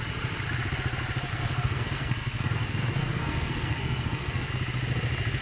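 Motorcycle engine running steadily at low speed, growing a little louder over the few seconds.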